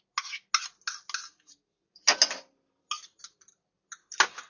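Steel spoon scraping and tapping against a steel bowl and a metal kadhai as ghee is spooned into the pan: a string of short clinks and scrapes with silent gaps, the loudest about two and a half seconds in and again near the end.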